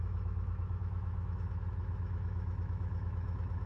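Detroit Diesel two-stroke diesel engine in a 1976 International Loadstar fire truck idling steadily, left running to build up air pressure for the air brakes.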